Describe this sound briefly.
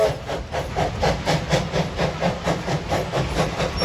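Steam locomotive pulling away with a train of carriages, its exhaust chuffs growing louder and quickening as it gathers speed.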